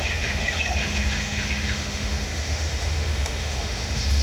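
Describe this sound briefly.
Several wild birds singing and calling in a marsh, with strings of quick, repeated chirps and trills, over a steady low rumble.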